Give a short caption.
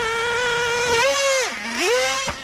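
1/8-scale nitro buggy's LRP .32 (5.2cc) nitro engine running hard, revving up and dropping back again and again with the throttle. The pitch wavers on the high runs, and several times it settles to a steady idle between bursts.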